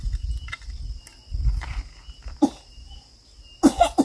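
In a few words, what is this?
cough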